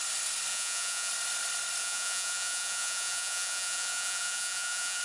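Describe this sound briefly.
Toyota Camry 2.2-litre four-cylinder engine idling steadily with the oil filler cap off, with a high whine that rises slightly in pitch. Little or no air is pushed out of the open filler, a sign of low blow-by and healthy piston rings.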